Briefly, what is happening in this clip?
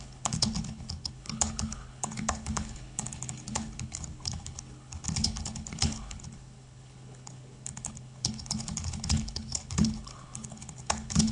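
Typing on a computer keyboard: runs of rapid key clicks with a few short pauses between them, over a steady low hum.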